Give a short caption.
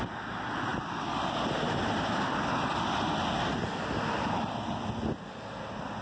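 Road traffic passing.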